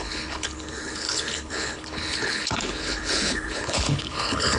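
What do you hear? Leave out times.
Close-up mouth sounds of a person biting and chewing meat off a T-bone steak bone: wet chewing broken by scattered sharp clicks.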